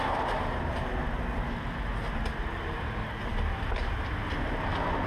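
Hands handling unboxing packaging: a small parts bag and cardboard box rustling, with one sharp click about three and a half seconds in, over a steady low rumble.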